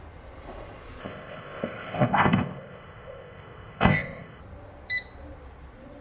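Navplus AF-338 air fryer basket being handled: a rough sliding scrape of the plastic drawer, then a sharp click with a short high beep, and a second short beep about a second later.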